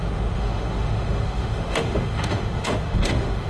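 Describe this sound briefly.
Mercedes Sprinter-based camper van driving up and pulling to a stop, its engine a steady low rumble.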